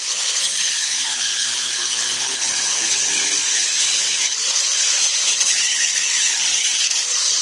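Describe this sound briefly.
Angle grinder cutting through a car's sheet-metal rear quarter panel: a steady, high-pitched grinding whose motor pitch sags and recovers several times as the disc bites into the metal.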